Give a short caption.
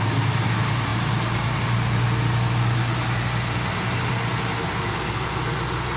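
Hitachinaka Seaside Railway KiHa 37100 diesel railcar's engine idling with a steady deep hum.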